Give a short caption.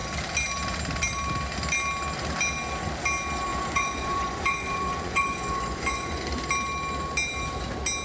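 Diesel switcher locomotive hauling passenger coaches past at low speed.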